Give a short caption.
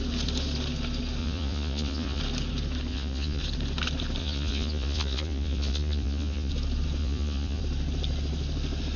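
Mountain bike rolling down a stony gravel trail: tyres crunching and rattling over loose stones, with many small clicks and knocks.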